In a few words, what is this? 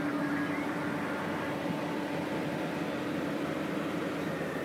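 excavator engine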